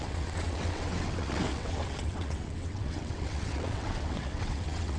sounds of seagulls and waves pounding the Karakoy Pier